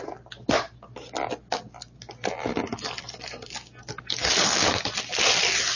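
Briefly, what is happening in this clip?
Plastic shrink wrap being torn and peeled off a cardboard trading-card hobby box, crinkling, in three spells.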